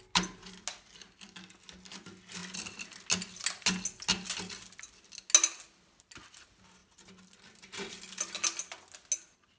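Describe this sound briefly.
Crusted limescale being scraped and broken off a water heater's heating element by hand, brittle flakes crunching and clattering down in irregular bursts.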